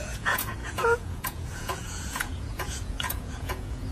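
A clock ticking quietly and steadily, about two ticks a second.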